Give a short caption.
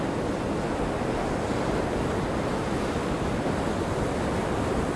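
Breaking surf in a gale, with wind.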